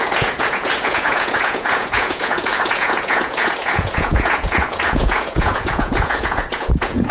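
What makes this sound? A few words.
applause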